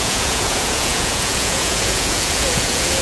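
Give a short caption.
Fountain water splashing and rushing in a stone channel, a steady, even hiss.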